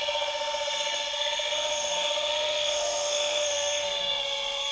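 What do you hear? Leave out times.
Electric rotary polisher with a foam pad buffing a soft plexiglass window with compound to cut out sanding marks.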